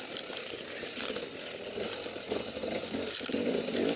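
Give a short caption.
KTM dirt bike engine heard from the rider's helmet, revs rising and falling as it climbs a rough rocky trail, with a few sharp knocks along the way.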